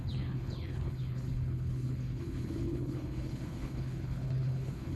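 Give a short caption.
A steady low motor hum.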